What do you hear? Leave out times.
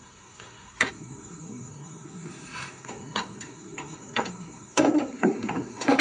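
Irregular metallic clicks, taps and knocks from hand tools and bracket parts as a small solar panel mount is assembled and fitted.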